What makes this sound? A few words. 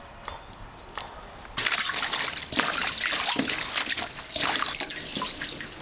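water splashing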